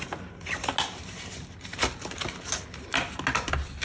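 Handling of a plastic binder pocket as a card and cash are slipped into it: soft rustling with a few light clicks and taps, closer together near the end.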